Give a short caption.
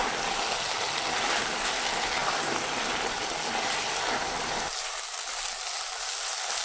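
Sliced onions sizzling in oil and butter in a pot, stirred and scraped with a silicone spatula as their moisture cooks off and they caramelize. The sizzle changes abruptly a few times.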